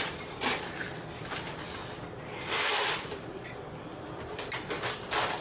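Metal fork tapping and scraping inside a ceramic mug of microwaved egg: a few short clinks and knocks, with one longer scrape about two and a half seconds in.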